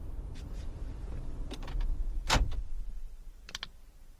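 Toyota Land Cruiser Prado 4.0 V6 petrol engine idling, heard from inside the cabin as a steady low rumble. It is running normally on a newly replaced fuel pump. A few light clicks and one sharp knock about two and a half seconds in sound over it.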